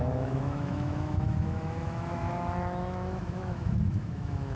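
2004 Subaru Impreza WRX STI's turbocharged flat-four engine running at low speed with a steady note over a deep rumble. The note dips slightly about three seconds in, and a louder low surge follows about a second later.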